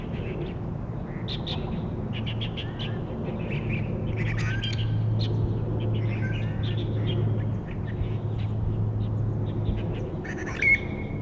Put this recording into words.
Outside prison, Bird calls, Aircraft flying through, Traffic Sound, Zoom H4n + Rode NT4